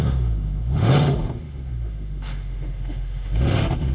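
Mercedes-Benz C63 AMG's 6.2-litre V8 running through its quad exhaust, revved in two short throttle blips, about a second in and again near the end.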